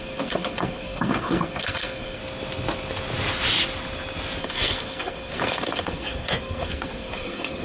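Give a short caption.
Handling of new plastic space heaters and their cardboard packaging.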